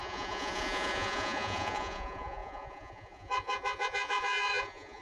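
A Christmas-lit lorry passes with a swelling then fading rush of engine and tyre noise. Then, a little past halfway, its horn sounds a run of about six quick toots ending in a short held blast.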